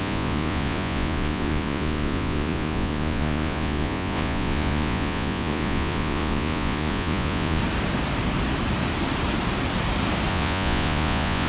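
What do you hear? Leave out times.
Steady rushing of the Big Almaty River's fast water running through its concrete channel, a constant hiss with no breaks.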